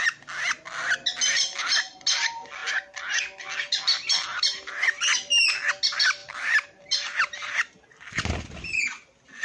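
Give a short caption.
Young hand-fed lovebirds chattering at the syringe, a busy stream of rapid, squeaky high chirps.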